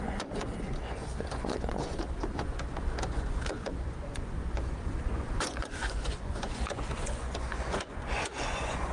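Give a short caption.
Plastic clicks and knocks as hands press a car's plastic front grille into the bumper, its clips not snapping in, over a steady low rumble.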